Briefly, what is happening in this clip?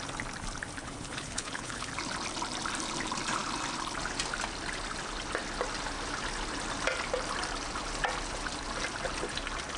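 Tomato and red-wine beef stew simmering and bubbling in an enamelled cast-iron pot on a gas burner, a steady wet bubbling.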